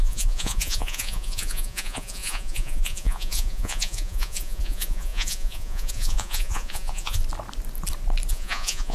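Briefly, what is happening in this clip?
Pomeranian eating soft fresh-cooked dog food from a ceramic bowl: close, wet chewing, smacking and licking sounds.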